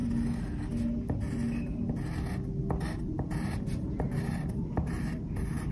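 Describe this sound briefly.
Pencil scratching on paper in many short strokes as letters are traced, over a steady low hum.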